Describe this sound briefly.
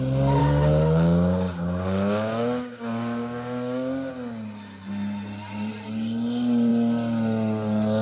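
Car engine revving hard, its pitch climbing and falling over and over with brief drops as the throttle is lifted, while the tires squeal and skid as the car drifts.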